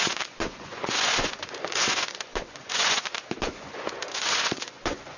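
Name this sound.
firework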